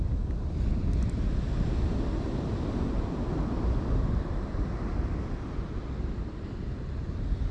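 Ocean surf breaking and washing up the beach, with wind buffeting the microphone as a steady low rumble.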